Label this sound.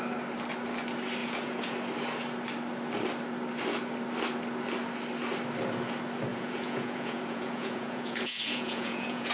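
soda bottle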